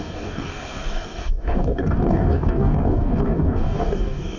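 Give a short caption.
Scuba diver breathing through a regulator underwater.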